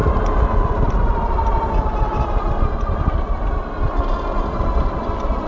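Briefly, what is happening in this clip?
Whine of the twin 1,000-watt hub motors on a Wallke H9 all-wheel-drive e-bike under way.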